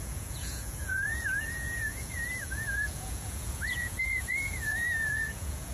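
A person whistling a tune in two warbling phrases, the pitch gliding up and down, over a steady low rumble.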